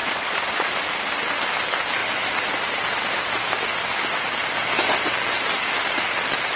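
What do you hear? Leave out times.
Steady heavy rain falling on a tent's fabric and the ground around it, heard from inside the tent.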